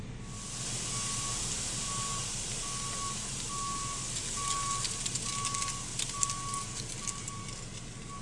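A truck's reversing alarm beeping steadily, about once a second, over a steady hiss. Sharp crackles, typical of burning brush, come in a run through the middle.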